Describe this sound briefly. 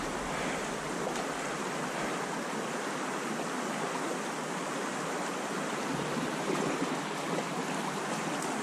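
River current rushing around rocks, a steady hiss of moving water.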